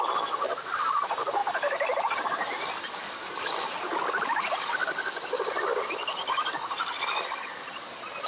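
Lesser horseshoe bat echolocation calls made audible by a bat detector: rapid crackling, chittering pulse trains that sweep up and down in pitch, coming and going as bats pass.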